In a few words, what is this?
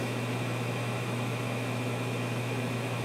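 machine hum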